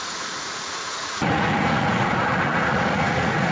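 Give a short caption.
Road traffic passing: tyre and engine noise that swells as vehicles approach, in several short clips that cut off abruptly. The loudest pass builds up just before the last cut, after which a steady engine hum goes on.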